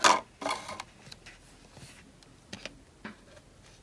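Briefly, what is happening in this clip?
Handling noises as a towel-covered container is uncovered and opened.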